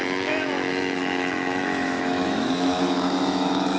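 Precision Aerobatics Addiction radio-controlled aerobatic model plane's motor and propeller running steadily, with its pitch stepping up slightly a little over halfway through.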